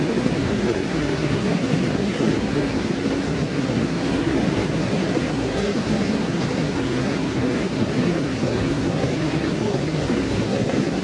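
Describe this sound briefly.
Steady rushing of river water pouring over a stone weir.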